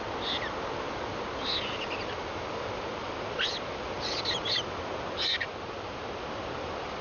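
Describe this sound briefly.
A steady rushing noise outdoors.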